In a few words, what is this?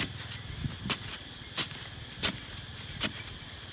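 digging tool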